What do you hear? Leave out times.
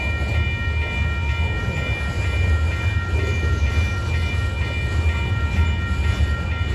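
Covered hopper cars of a grain train rolling past close by: a steady heavy rumble of wheels on rail.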